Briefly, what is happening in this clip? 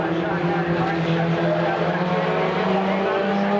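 Several short-track stock cars racing around a paved oval, their engines running hard. The engine pitch rises and falls again and again as the cars accelerate and lift through the turns.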